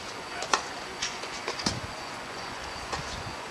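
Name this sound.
tennis ball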